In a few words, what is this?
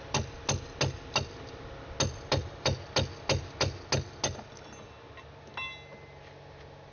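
hammer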